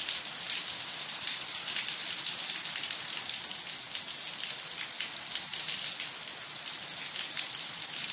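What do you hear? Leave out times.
Steady rain falling: an even high hiss made up of countless small drop ticks.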